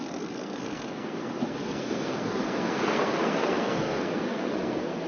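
Surf breaking on the beach, with wind on the microphone; the wash swells to its loudest about three seconds in.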